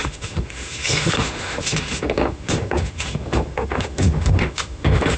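Hands folding and pressing layered patterned paper: faint rustling and soft scraping of paper, with a few brief crinkles.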